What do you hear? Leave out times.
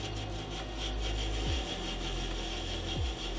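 Metal lathe cutting a cast brass bar.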